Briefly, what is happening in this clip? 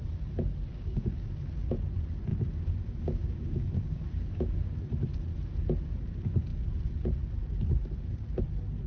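Heavy rain hitting a car's roof and windshield, heard from inside the car: a steady low rumble full of countless single drop hits.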